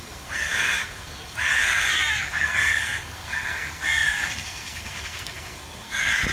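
Harsh animal calls in short repeated runs: one about half a second in, a longer string of calls in the middle, and another near the end, over a low background rumble.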